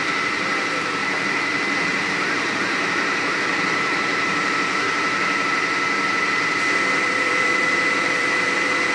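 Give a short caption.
Fire engine's pump engine running steadily, driving water to the hoses, a continuous drone with several held tones.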